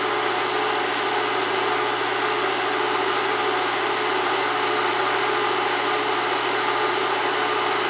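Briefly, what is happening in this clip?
8mm film projector running, a steady mechanical whir.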